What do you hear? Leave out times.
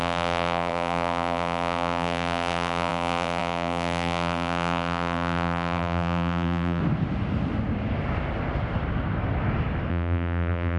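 Bombardier Global business jet taxiing on its two jet engines at low power: a steady jet whine with high whistling tones.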